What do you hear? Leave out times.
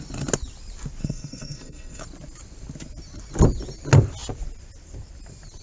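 Car door handle pulled and the door unlatched and swung open.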